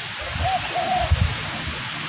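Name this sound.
dove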